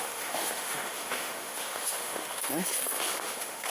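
Footsteps on asphalt, with scattered light ticks and scuffs. A voice says a short "huh?" near the end.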